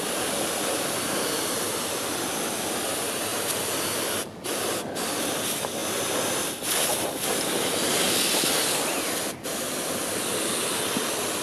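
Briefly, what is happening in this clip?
Garden sprayer wand hissing as it mists liquid P/K fertilizer onto bonsai foliage. The spray is steady, cutting off briefly a few times as the trigger is released.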